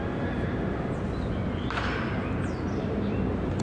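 Outdoor ballpark ambience during batting practice: a steady low rumble with one sharp crack about two seconds in and a few faint high chirps.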